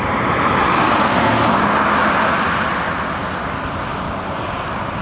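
A road vehicle passing close by: tyre and engine noise swells over the first two seconds or so, then slowly fades away.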